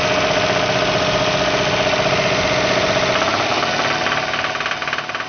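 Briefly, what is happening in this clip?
Toyota Sienna 3.0-litre V6 idling with a knock from the bottom end, which the mechanic diagnoses as worn rod bearings.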